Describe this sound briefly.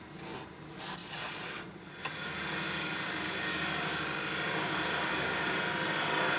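Wood lathe spinning a spindle blank as a turning tool cuts into it, the shavings hissing off in many short strokes.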